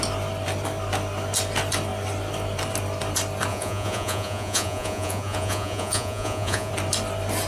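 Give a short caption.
Close-miked mouth sounds of eating seafood.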